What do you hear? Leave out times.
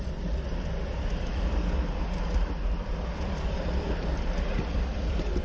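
G-scale model train running along its track, heard from a camera riding on the train: a steady rolling rumble of wheels on the rails.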